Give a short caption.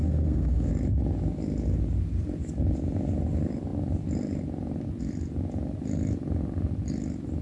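Black Oriental kitten purring steadily while being stroked under the chin.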